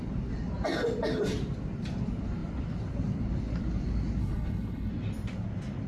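A person coughing: a quick run of three coughs about half a second in, over the low steady hum of the room.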